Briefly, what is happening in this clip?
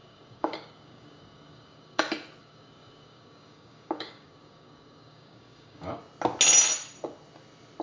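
A metal spoon clinking against glass as flour is spooned from a glass jar into a small glass bowl.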